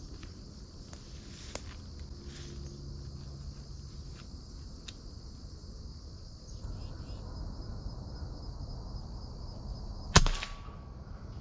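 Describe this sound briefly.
Steady, high-pitched chorus of insects.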